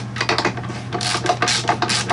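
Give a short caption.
Hand ratchet clicking as it runs down the nozzle nut on a diesel injector, tightening it to snug.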